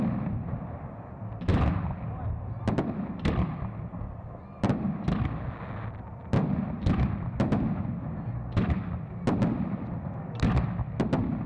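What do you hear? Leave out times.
Aerial firework shells of a professional display bursting overhead.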